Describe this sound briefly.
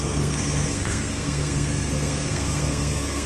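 Projector's cooling fan running with a steady hum and whir.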